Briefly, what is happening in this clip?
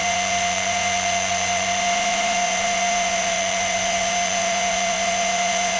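Blade 300X electric RC helicopter's motor and rotor heard from directly underneath: a loud, steady whine at one pitch.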